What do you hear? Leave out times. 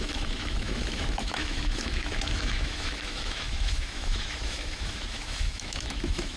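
Mountain bike ride heard through a GoPro's microphone.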